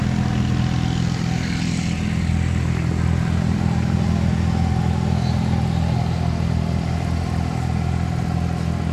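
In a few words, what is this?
boat engine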